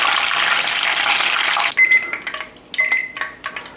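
A breaded beef croquette deep-frying in hot oil at 180 °C: a steady sizzle and bubbling that stops suddenly about two seconds in. After it, a few light clicks and two short high beeps.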